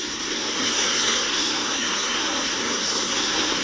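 A steady outdoor hiss with faint voices in the background, during a pause in speech.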